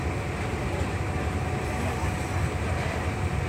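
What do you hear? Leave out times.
Steady low rumble of a moving vehicle, with a faint steady whine running through it.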